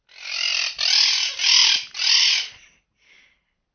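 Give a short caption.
Metal chain of a hanging bird swing grating as the swing is spun round: four harsh rasps in quick succession.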